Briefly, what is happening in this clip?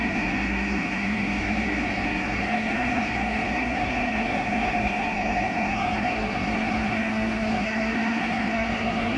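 Formula Junior single-seater's engine at racing speed, heard from an onboard camera.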